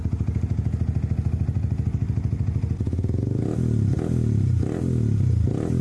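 Motorcycle engine breathing through an aftermarket Akrapovic R6-model slip-on exhaust. It idles with a steady pulsing beat, then the throttle is blipped about four times in quick succession in the second half.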